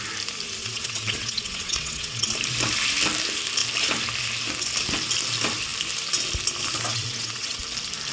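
Potato cubes sizzling in hot oil in a steel kadai. Through the middle stretch, a steel spoon scrapes and knocks against the pan as they are stirred.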